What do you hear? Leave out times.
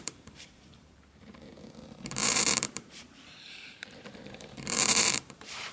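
Goose quill scratching across sandarac-dusted hot-pressed watercolour paper as letters are written.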